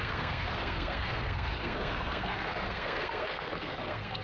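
Water rushing and splashing steadily along a pedal-drive fishing kayak moving at sprint speed, over a continuous low rumble.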